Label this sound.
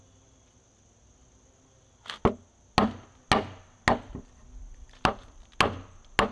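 chisel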